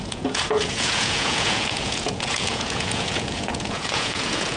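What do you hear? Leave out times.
Open wood fire crackling and popping as it chars the ends of log posts, sharp irregular snaps over a steady hiss.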